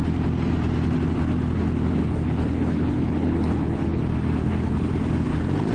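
Car engine running at low, steady revs close by, its exhaust note holding an even pitch throughout.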